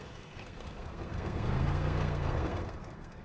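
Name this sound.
engine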